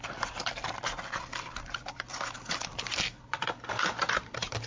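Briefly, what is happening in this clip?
Sports card pack wrappers being torn open and crinkled while cards are handled.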